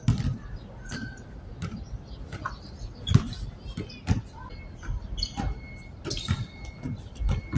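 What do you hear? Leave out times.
Pickup basketball play on an outdoor court: irregular thuds of the ball and players' feet on the court, with a few short high squeaks.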